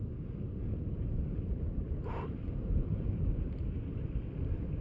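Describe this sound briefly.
Wind buffeting the camera microphone while riding a mountain bike, a steady low rumble, with a few light clicks from the bike on the rock.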